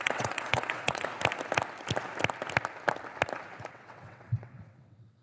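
Audience applauding, dense clapping that thins out and dies away about five seconds in.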